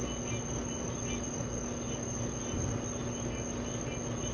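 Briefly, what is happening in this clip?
Night insects, crickets or similar, singing in chorus: a steady high-pitched trill that pulses quickly and evenly.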